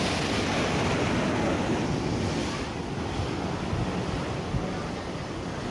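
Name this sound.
wind and waves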